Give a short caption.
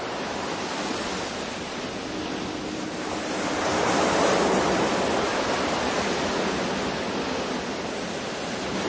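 Sea surf.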